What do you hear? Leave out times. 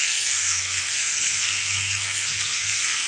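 A large flock of birds calling all at once, a continuous high-pitched chatter that holds steady throughout.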